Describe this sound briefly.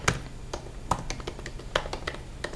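Typing on a computer keyboard.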